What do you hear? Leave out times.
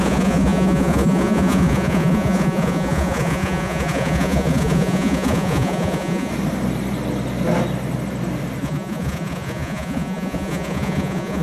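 DAF XF truck with a refrigerated trailer driving past.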